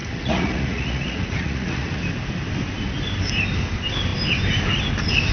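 Small birds chirping on and off over a steady low background rumble, with a brief louder rush of noise near the end.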